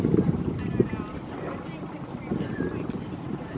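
Small waves lapping and slapping irregularly against the hull of a motor launch that sits drifting, with some wind on the microphone and faint voices from the nearby crew.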